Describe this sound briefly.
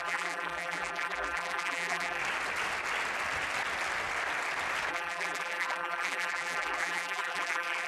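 An audience applauding, a dense steady clapping that carries on unbroken.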